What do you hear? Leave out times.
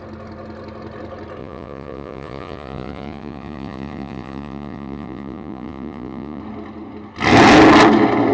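First-generation Ford Raptor's 6.2-litre V8 through a Corsa Extreme exhaust.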